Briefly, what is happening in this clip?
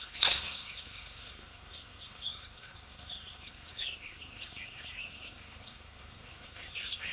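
Small birds chirping and calling in bursts from the surrounding bush, over a faint steady outdoor hiss. Three sharp clicks cut through.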